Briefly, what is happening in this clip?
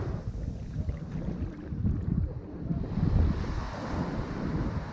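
Sea waves breaking on a shingle beach, the surf swelling and falling back in surges.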